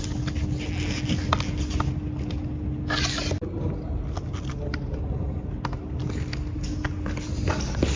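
Handling sounds from unpacking and setting up an e-scooter: scattered light clicks and knocks, with a short rustling tear about three seconds in. A faint steady hum runs underneath and stops about seven and a half seconds in.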